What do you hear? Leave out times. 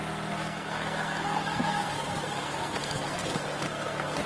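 Single-cylinder four-stroke engine of a TVS XL100 moped running under way.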